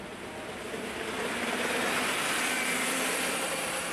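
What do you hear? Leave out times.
Hydrogen fuel-cell electric go-kart passing close by.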